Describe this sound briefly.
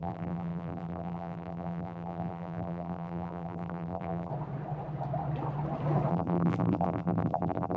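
Lit sparkler burning underwater in a glass of water, fizzing and bubbling with many rapid small pops as its gases escape through the water.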